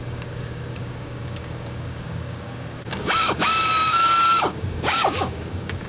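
Cordless electric ratchet motor spinning in three runs about halfway through: a brief burst, a longer run of about a second, and another brief burst. Each run whines up to a steady pitch and winds down.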